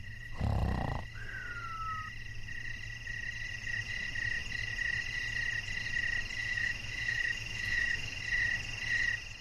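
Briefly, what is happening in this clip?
A chorus of frogs, their high calls pulsing on without a break.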